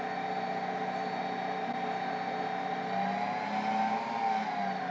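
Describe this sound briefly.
Ninja Creami Breeze ice cream maker running its ice cream program.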